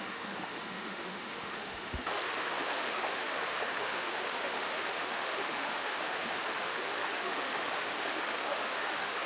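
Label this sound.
stream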